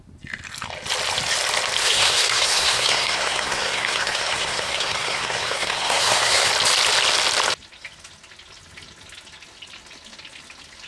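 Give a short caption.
Small fish deep-frying in hot oil in an iron kadai, a steady crackling sizzle with many small pops.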